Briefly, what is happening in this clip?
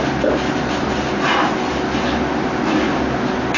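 Finger snaps.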